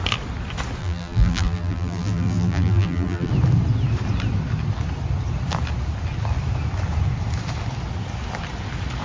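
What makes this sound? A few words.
footsteps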